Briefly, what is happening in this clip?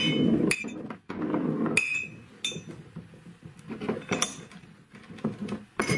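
Steel pipes being handled on a plywood workbench and in a bench vise: repeated knocks, rolling scrapes and clinks of metal.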